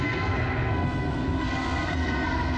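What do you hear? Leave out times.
Airbus A321neo jet engines at takeoff power as the airliner runs down the runway and climbs away: a loud roar with whining tones that fall in pitch as it passes.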